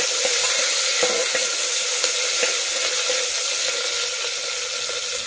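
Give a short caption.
Chopped onion, green chilli and cumin sizzling in hot mustard oil in an aluminium pressure cooker, being fried until browned, with a spoon stirring now and then. The sizzle grows gradually quieter.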